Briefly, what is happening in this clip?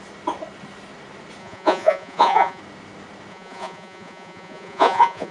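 Three-spot gouramis making short, rough croaking pulses, some single and some in quick pairs, about six in all.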